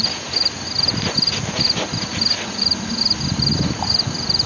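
Horse's hooves walking on the sand footing of a riding arena: soft, irregular thuds that are loudest about three and a half seconds in.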